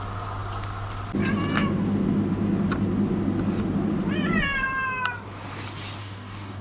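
A domestic cat meowing twice: a short call about one and a half seconds in, then a longer one that rises and falls in pitch about four and a half seconds in.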